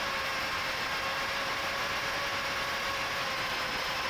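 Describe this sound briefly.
Whine of a 2S micro FPV quadcopter's HGLRC 1104 7500kv brushless motors spinning Gemfan 3018 props in cruising flight, holding a fairly steady pitch with small wobbles, over a steady hiss.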